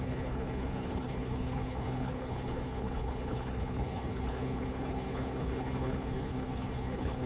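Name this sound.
scooter engine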